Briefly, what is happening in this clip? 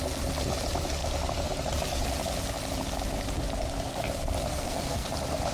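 Battered catfish nuggets deep-frying in hot oil in a cast-iron pot: a steady sizzle with fine crackling.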